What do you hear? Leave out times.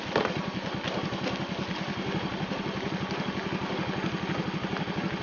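Motorcycle engine running steadily while the bike is ridden along a rough dirt track.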